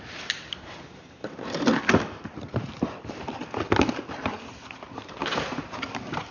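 Long cardboard shipping box being opened by hand: scraping and rustling of cardboard as the flaps are cut and pulled back, with irregular clicks and knocks.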